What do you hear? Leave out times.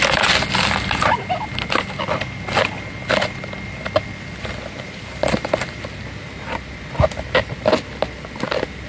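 Banana leaf rustling and crinkling as it is handled, with scattered clicks and taps.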